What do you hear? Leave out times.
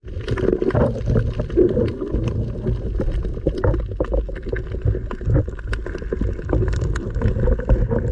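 Muffled sloshing and gurgling of water around a GoPro camera held underwater while diving, with small knocks and scrapes from handling a crab net on the sea floor.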